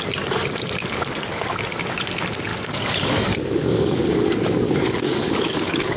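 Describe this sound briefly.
Cooking oil in a kadai bubbling and hissing, with scattered sharp clicks and taps.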